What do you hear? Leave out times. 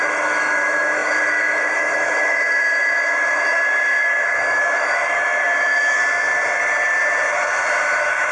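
Boeing 747-400's four turbofan engines whining steadily at taxi power, a high-pitched whine that falls slowly in pitch over a steady rush of jet noise.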